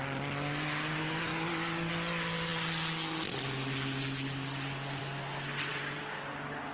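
Nismo Nissan GT-R GT3 race car's twin-turbo V6 accelerating hard, with one upshift about three and a half seconds in where the engine note drops, then pulling again and fading a little near the end as the car draws away.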